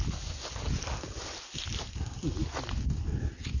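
Low, uneven rumble of wind and handling noise on a handheld microphone outdoors, with scattered faint scuffs like footsteps in dry grass.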